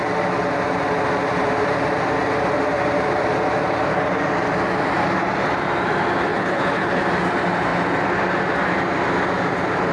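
Loud, steady drone of a ship's machinery heard on deck: a continuous hum with several steady tones held throughout.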